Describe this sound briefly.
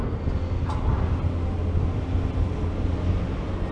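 Heavy excavator diesel engines running steadily at a demolition site.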